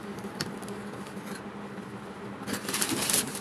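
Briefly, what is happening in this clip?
Cardboard mailer box being opened and unpacked by hand: paper and card rustling, with scattered light clicks and taps as items are picked up and set down. A steady low hum runs underneath.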